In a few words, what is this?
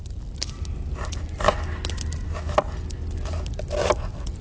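knife cutting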